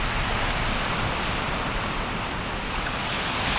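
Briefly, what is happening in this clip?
Sea surf washing onto a beach: a steady rushing noise that swells and eases slowly.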